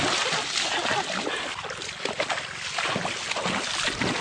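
Sloshing and splashing of someone wading through shallow, muddy fishpond water.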